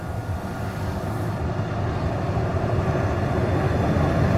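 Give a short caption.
ČD class 242 electric locomotive running light and passing close by.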